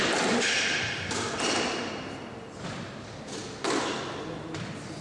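Squash rally: the ball struck by rackets and hitting the court walls, sharp thuds every second or two that ring on around the court.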